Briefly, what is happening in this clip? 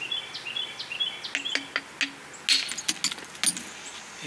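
Stone abrader rubbed fast along the edge of a flint biface to grind a striking platform.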